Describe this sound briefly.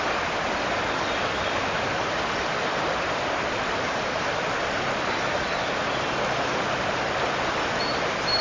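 Shallow stream water flowing over stones: a steady, even rushing and babbling.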